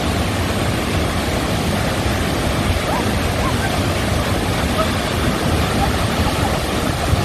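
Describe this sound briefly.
Waterfall rushing steadily.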